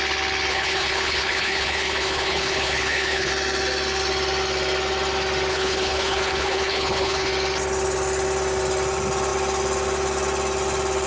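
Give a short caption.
Wooden boat's engine running steadily at a constant pace, a continuous mechanical hum.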